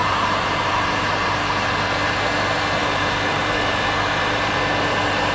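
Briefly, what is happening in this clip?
Heat gun blowing hot air over protective wrap film on a bike frame to shrink it into place: a steady rush of air over a constant motor hum.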